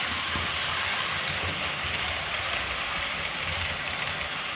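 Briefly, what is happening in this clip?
Märklin H0 model passenger train running past on the layout: the wheels roll and click over the metal track, and the locomotive's electric motor runs. The model has no sound module, so this is its plain mechanical running noise.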